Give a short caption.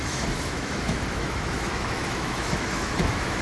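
Steady city road traffic noise from a busy avenue, cars and trucks passing.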